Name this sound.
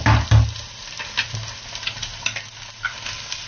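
frying pan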